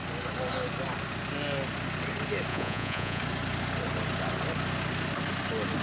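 Land Rover Discovery's engine running steadily as the stuck vehicle is recovered from a mud hole, with a few sharp clicks over it.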